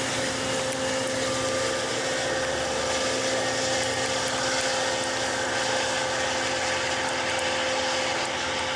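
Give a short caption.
Steady hum and rumble of trains at a railway station platform, with a constant low drone that neither rises nor falls.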